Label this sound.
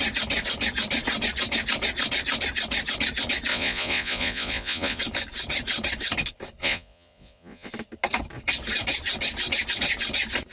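hand plane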